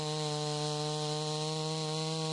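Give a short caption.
Stihl MS 260 Pro two-stroke chainsaw with an opened-up muffler, running a single-raker Stihl 33RD3 carbide chain, at high revs.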